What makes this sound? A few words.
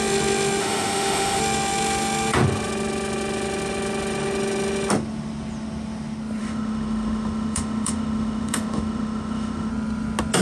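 turntable motor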